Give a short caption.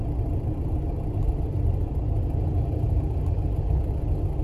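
Community bus engine and road noise heard from inside the passenger cabin: a steady low rumble.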